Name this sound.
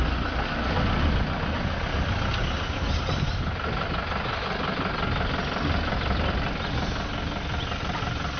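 vehicle engine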